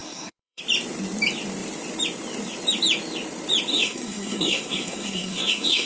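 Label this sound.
chicks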